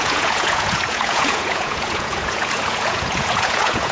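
Sea water lapping and splashing against shoreline rocks: a steady hiss of small waves.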